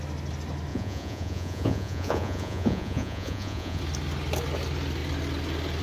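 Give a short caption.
Large truck engine idling steadily.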